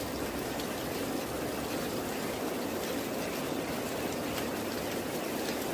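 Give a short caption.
Heavy rain falling steadily on dense foliage, an even, unbroken hiss.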